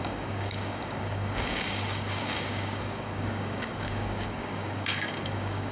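Metal spoon clinking against a ceramic soup bowl while eating: a sharp clink at the start, a lighter one about half a second in, and another pair of clinks near the end, with a brief soft rustle in between.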